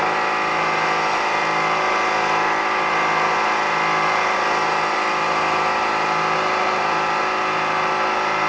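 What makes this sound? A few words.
milling machine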